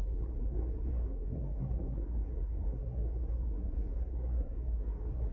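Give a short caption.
Wind rushing over the microphone of a camera on a moving bicycle, a loud, steady, low rumble with the tyres' road noise beneath it.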